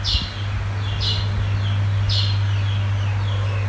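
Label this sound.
bird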